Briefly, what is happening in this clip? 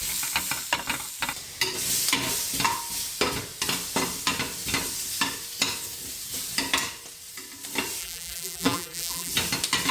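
Bell pepper strips sizzling in a grill pan with plenty of olive oil, with frequent clicks and scrapes of metal tongs against the pan as the pieces are turned.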